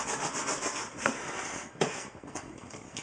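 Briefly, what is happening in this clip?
Fingers scratching and picking at packing tape and plastic wrap on a cardboard box.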